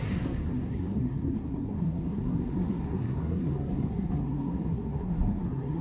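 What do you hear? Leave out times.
Inside a moving car's cabin: steady low road and engine rumble while driving.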